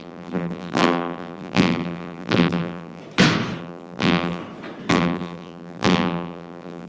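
A basketball dribbled on a wooden plank floor: seven hard bounces, a little more than one a second, each echoing in a large hollow room.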